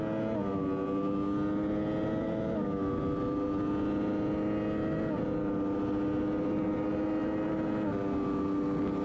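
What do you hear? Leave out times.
2012 Triumph Daytona 675R's inline three-cylinder engine under hard acceleration on track.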